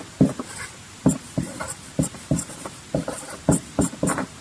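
Felt-tip marker writing on a whiteboard: a faint string of short, irregular strokes and taps as figures are written.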